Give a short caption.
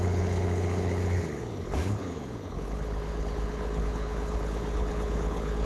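Cummins 5.9 inline-six turbo diesel running on a test stand during a run test.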